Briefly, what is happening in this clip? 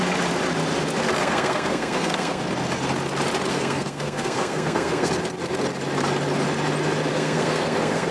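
Railway speeder (motor track car) running along the track: a steady engine drone over the rumble and rattle of its wheels on the rails, the engine note wavering slightly in pitch.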